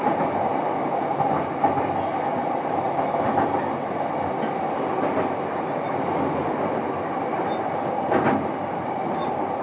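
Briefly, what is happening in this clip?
JR East E233 series electric commuter train running at speed, heard from inside the car: a steady rumble of wheels on rail with a constant hum, broken by a few short clicks.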